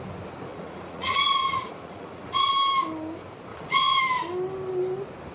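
Small bamboo flute (baanshi) blown by a child in single shrill notes, all on about the same pitch: three short blasts roughly a second and a half apart, each sagging slightly at its end, and a fourth starting near the end.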